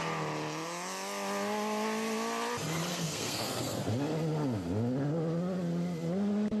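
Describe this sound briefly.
A run of short clips of rally cars, among them a Škoda Fabia R5, powering through gravel corners. Each engine revs up and drops back again and again through gear changes and lifts off the throttle, over the hiss of tyres on loose gravel.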